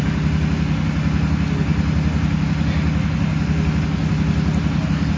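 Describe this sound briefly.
A steady low motor hum with a slow, even pulse, running without change.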